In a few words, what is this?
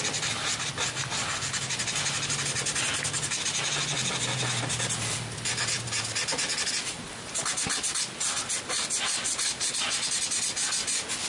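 marker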